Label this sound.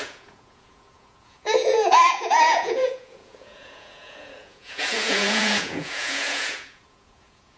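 nose blowing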